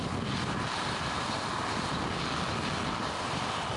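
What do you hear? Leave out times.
Massey Ferguson 750 combine harvester working under full load through standing wheat: its engine, threshing drum and cutting gear running in a steady, dense mechanical din that grows slightly louder as the machine comes close.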